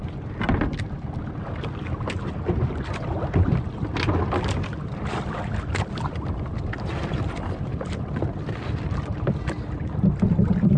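Water and wind noise aboard a small boat at sea, with irregular knocks and splashes against the hull and wind buffeting the microphone. There is a louder cluster of knocks near the end.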